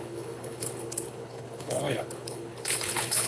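A few sharp clicks and light rattles about three seconds in, as small hard-plastic fishing lures are set down and knock together on a table, over a faint steady hum.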